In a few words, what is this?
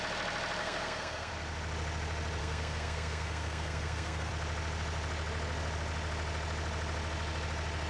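diesel engine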